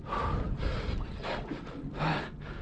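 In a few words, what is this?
breathing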